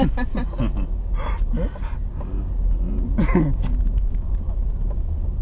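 Low steady rumble of a car moving slowly, heard from inside the cabin, with a few brief snatches of voices.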